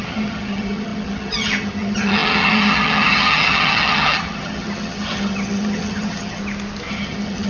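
Small birds chirping in short quick falling phrases, loudest one and a half seconds in and fainter a few times later. Under them runs a steady low hum, and a steady many-toned sound that switches on for about two seconds midway.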